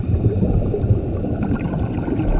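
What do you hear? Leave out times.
A scuba diver breathing through a regulator underwater.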